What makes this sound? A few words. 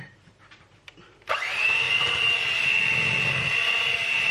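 hand mixer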